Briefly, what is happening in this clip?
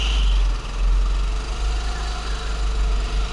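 Go-kart's small petrol engine running under load from the driver's seat, its revs rising and falling again and again as it accelerates and lifts off through the track's corners, over a deep steady rumble. A few short, high tyre squeals cut in at separate moments.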